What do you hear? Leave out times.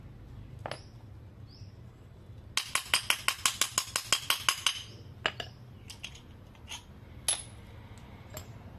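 Rapid metallic clicking in two quick runs.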